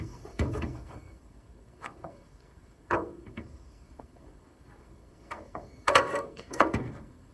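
Scattered light clicks and knocks of a steel ruler being shifted and pressed against thin aluminium elevator skin, checking the trailing-edge bend, with a louder cluster of knocks a little past halfway.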